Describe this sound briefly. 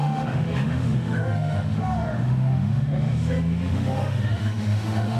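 Several demolition-derby compact cars' engines running and revving hard together, their pitches rising and falling unevenly as the cars push and ram one another.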